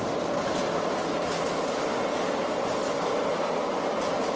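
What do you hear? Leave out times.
Wagons of a long welded rail freight train rolling past close by.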